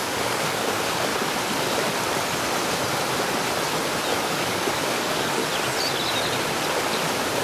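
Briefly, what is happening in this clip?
Waterfall rushing steadily, water pouring down a tall rock face onto boulders, an even sound without breaks. Faint short high chirps come and go over it.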